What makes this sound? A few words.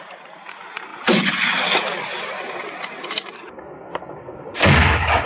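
gunshot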